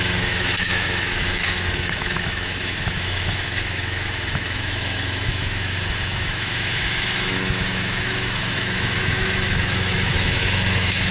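Craftsman all-wheel-drive push mower's Briggs & Stratton QPT engine running steadily under load while mowing, with a few brief sharp ticks.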